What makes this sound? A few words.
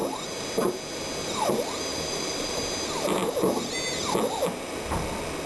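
stepper motor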